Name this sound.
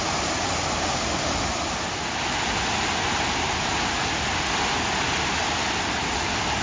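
rushing water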